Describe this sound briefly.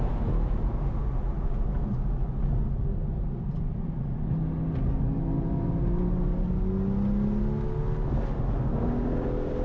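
BMW M2's turbocharged straight-six heard from inside the cabin at track pace, its pitch climbing under throttle and dropping sharply at each quick dual-clutch upshift, several times over.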